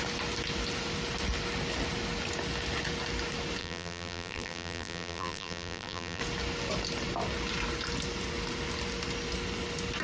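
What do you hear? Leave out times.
Chicken pieces frying in hot oil: a steady sizzle with irregular pops and crackles scattered through it.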